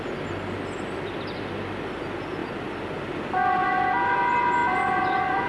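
Fire truck's two-tone siren switching on about three seconds in, stepping back and forth between a lower and a higher tone about every two-thirds of a second. Before it there is only steady street traffic noise.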